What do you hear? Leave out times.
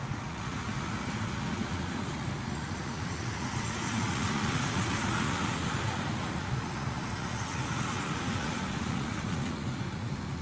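Electric-hauled container freight train approaching and rolling past at close range.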